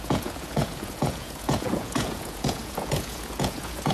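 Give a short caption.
Greenhouse overhead sprinkler irrigation spraying water with a steady hiss.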